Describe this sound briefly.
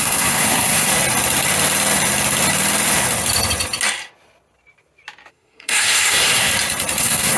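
Yamaha SR125 single-cylinder four-stroke engine running after a rebuild. Its revs rise and fall in a steady rhythm as the throttle is deliberately varied to run the new engine in; this is not hunting.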